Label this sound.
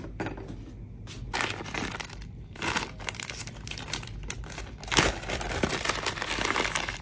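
plastic bag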